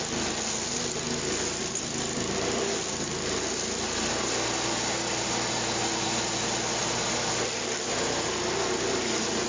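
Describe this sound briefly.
LASKI F500H stump grinder running under load, its cutter wheel grinding into an ash stump and throwing wood chips. It makes a steady, even engine drone mixed with the noise of the cutting teeth chewing wood.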